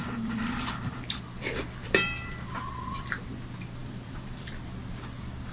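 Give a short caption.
Hand mixing rice and dal on a stainless steel plate: soft wet squishing with small scattered taps.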